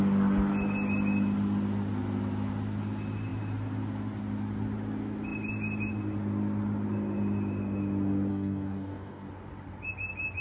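Birds chirping, with a short rapid trill repeated three times and scattered high chirps. Under them is a steady low engine hum that fades away about nine seconds in.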